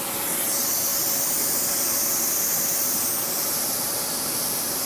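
Gravity-feed paint spray gun hissing steadily with compressed air, over a faint steady hum from the inflatable booth's blowers.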